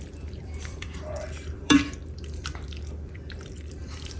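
Slotted spatula stirring thick chicken and rice soup in an enameled Dutch oven: soft wet squishing with small scattered clicks, and one louder tap about two seconds in.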